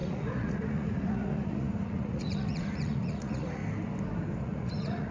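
Birds calling: short groups of quick chirping strokes, about halfway through and again near the end, over a steady low rumble.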